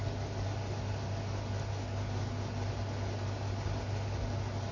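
Steady low hum with an even hiss and no distinct sounds: background room noise.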